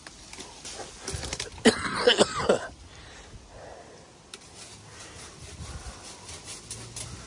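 A short bout of coughing about one and a half seconds in, with rustling of leaves and branches being pushed through around it.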